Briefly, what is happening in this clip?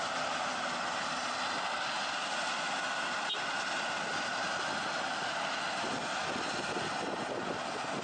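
Maxxi Bimo rice combine harvester running as it cuts through standing rice.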